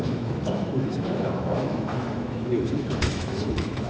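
Footsteps of several people on a hard floor with an indistinct murmur of voices, broken by scattered sharp clicks; the clearest click comes a little after three seconds in.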